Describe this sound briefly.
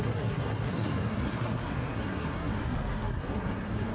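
Sea surf breaking on a sandy beach, a steady rush of waves, with wind on the microphone.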